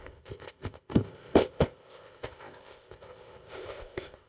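Cardboard packaging being handled: a boxed accessory is pulled out of a foam insert inside a shipping carton, with a run of knocks and bumps and some rustling, the loudest knocks a little over a second in.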